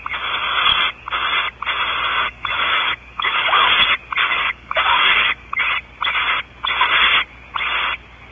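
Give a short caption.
Barn owls in a nest box.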